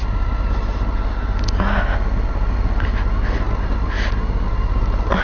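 Motorcycle coasting slowly down a loose gravel road: a steady low rumble of tyres and wind on a helmet-mounted microphone, with a few short clicks of stones.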